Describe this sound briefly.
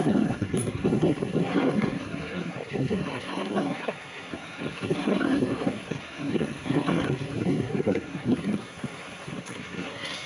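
Wind buffeting the microphone on a small open fishing boat, in uneven gusts, with indistinct voices.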